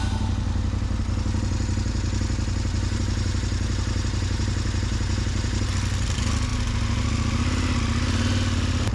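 KTM 1290 Super Adventure's V-twin engine idling steadily, then opening up a little about two-thirds of the way through as the bike pulls away.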